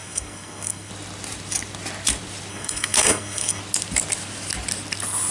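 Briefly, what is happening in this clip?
Scissors snipping and handling nylon paracord: scattered faint snips and clicks.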